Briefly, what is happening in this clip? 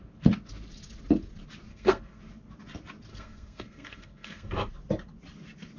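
Scraping and knocking as gypsum filler is worked out of a metal bowl and packed into an empty silicone cartridge.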